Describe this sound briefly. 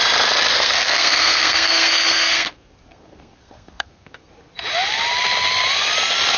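Cordless drill boring a 7/8-inch spade bit into a 6x8 wooden post in two runs.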